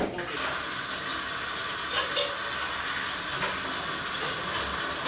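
Kitchen sprayer faucet running steadily into a stainless sink while a glass is rinsed, after a couple of light glass clinks at the start; the water cuts off just before the end.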